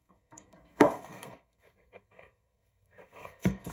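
A short burst of compressed air from an air blow gun at 80 PSI, fired into a fibreglass cowl mold to blow the part loose. It starts sharply about a second in and fades over about half a second, and the part does not pop out. A single knock follows near the end.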